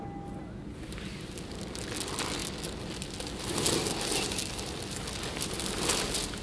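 Heavy steel chain wrapped around a body shifting and clinking against itself and the stage floor as the person rolls over: a faint rustling clatter of many small clicks, strongest about three and a half and five and a half seconds in.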